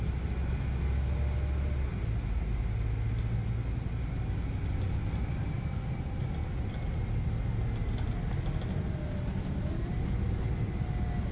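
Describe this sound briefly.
Scania K280UB single-deck bus with a ZF automatic gearbox on the move: steady engine and road noise, with a faint whine that rises and falls in pitch.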